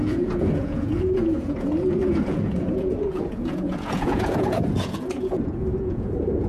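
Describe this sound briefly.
Tippler pigeons cooing over and over, a run of low rising-and-falling coos from several birds.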